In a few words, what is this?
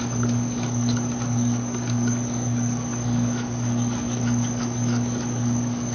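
metal parts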